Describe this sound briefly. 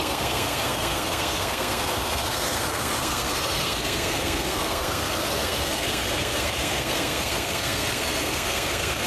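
Steady outdoor background hiss with no clear foreground sound.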